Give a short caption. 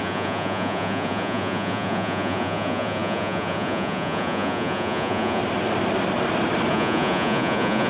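Chevrolet S10 pickup engine idling steadily, with a faint high whine riding over it. It is running cold with a motor flush mixed into the old oil before the oil is drained.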